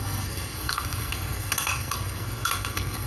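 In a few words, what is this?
spoon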